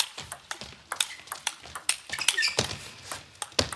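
Table tennis rally: the celluloid ball clicking sharply off the bats and the table, back and forth in quick succession.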